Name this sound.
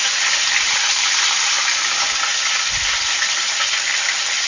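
deep frying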